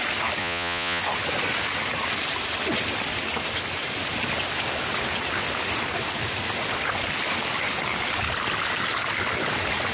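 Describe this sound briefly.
Steady rain and running water, an even hiss, with a thin, high continuous whine above it.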